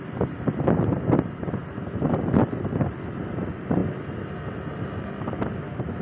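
Wind buffeting the microphone of a motorcycle on the move, in irregular gusts over a steady rush of riding noise.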